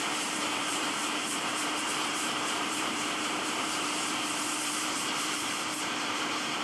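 Hot-air rework station blowing at half airflow onto a phone's charging connector to melt its solder for removal: a steady rushing hiss with a low steady hum underneath.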